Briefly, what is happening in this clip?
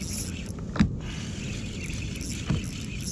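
Steady wind and water noise around a fishing kayak at sea.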